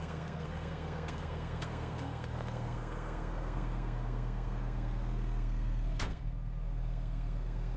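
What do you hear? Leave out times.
2012 Bobcat Toolcat 5610's diesel engine running steadily.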